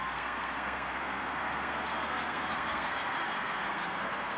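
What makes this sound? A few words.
traffic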